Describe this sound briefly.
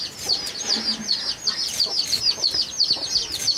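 Domestic fowl calling.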